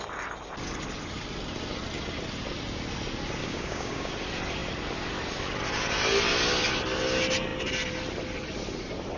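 Car driving, its steady engine and road rumble heard from inside the cabin, with a faint humming tone that swells and fades about five and a half to seven and a half seconds in.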